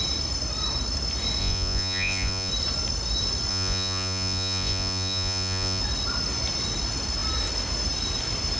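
Insects chirring steadily: several high, unbroken tones together with a short chirp that repeats about every two-thirds of a second, over a low background rumble.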